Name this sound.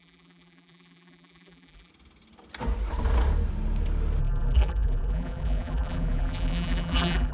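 skid steer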